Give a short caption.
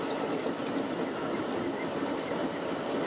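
Keikyu 2100-series electric train running at speed, heard from inside the front car: steady running noise of wheels on rail and motors.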